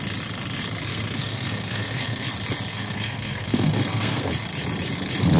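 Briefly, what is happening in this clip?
Winch being cranked to hoist a camper roof panel by a line over a tree limb, its ratchet pawl clicking in a fast, steady run.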